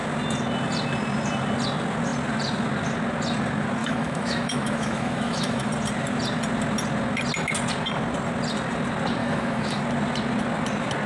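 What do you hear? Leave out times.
Hammer striking metal.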